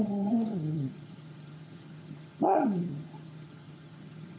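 Husky 'woo-wooing': a drawn-out, held howling call that drops in pitch and ends about a second in, then a second short 'woo' about two and a half seconds in that slides downward.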